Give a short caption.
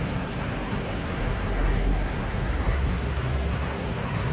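Muddy floodwater welling up from underground and running across a tarmac road, a steady rush of water.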